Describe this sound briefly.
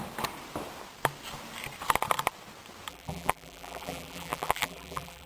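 Footsteps on a wooden floor and a handful of sharp clicks and knocks, among them a quick rattling run of clicks, as a wooden interior door's handle and latch are worked and the door opened.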